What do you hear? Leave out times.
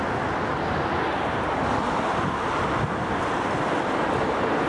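Steady road traffic noise from cars passing on the road alongside.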